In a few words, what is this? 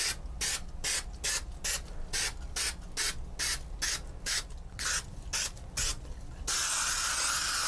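spray can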